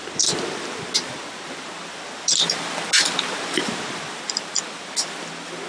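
Small plastic Mega Bloks bricks clicking and clattering against each other as they are picked up and handled, in a string of short, irregular clicks with the loudest a little past the middle.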